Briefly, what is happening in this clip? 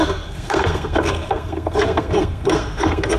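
Ratchet wrench clicking in long, rapid runs as it backs out bolts.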